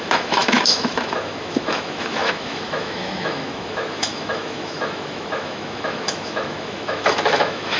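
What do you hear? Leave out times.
Scattered small clicks and water drips and splashes as hands trim plants inside an aquarium with scissors, snipping off algae-covered leaves.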